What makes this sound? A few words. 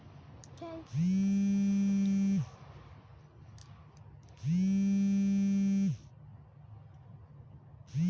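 motor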